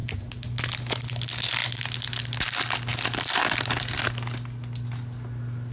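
Foil wrapper of an Upper Deck hockey card pack being torn open and crinkled by hand: a rapid run of crackles and rips that stops about four seconds in. A low steady hum runs underneath.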